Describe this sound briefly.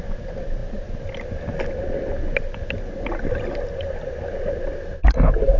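Muffled underwater sound through a GoPro housing: water gurgling and sloshing over a low rumble and a steady hum.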